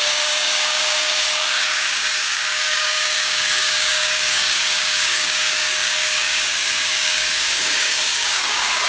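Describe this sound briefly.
A corded DYK electric power tool's motor is switched off and winds down.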